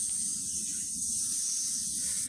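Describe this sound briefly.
Cobra hissing.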